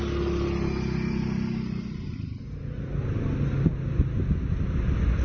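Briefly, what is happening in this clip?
Motorcycle engines running in road traffic.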